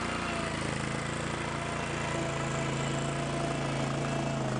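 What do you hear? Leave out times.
Small gasoline engine of a stand-on mini tracked loader starting up.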